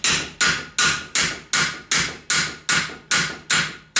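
Steady hammer blows on a metal part at a VW Golf's front wheel hub and steering knuckle, about three strikes a second, each ringing briefly. The part is being tapped into place by working around its outer edge.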